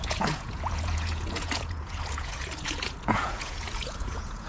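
Water trickling and splashing as a fishing magnet on a wet rope is pulled up out of the canal, with a string of short sharp splashes and hits, the loudest about three seconds in.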